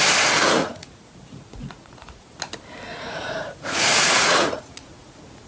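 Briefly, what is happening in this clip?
A person blowing by mouth across wet acrylic paint.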